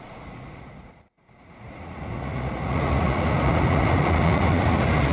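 Jet aircraft engine noise that cuts out briefly about a second in, then swells over a couple of seconds into a steady loud rush with a faint high whine.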